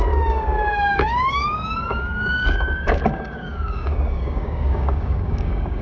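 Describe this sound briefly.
Police siren wailing.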